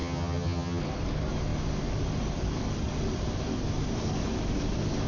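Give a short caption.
Lisbon Remodelado electric tram in motion, heard from inside the car: a steady low hum over the even rolling noise of its wheels on the street rails.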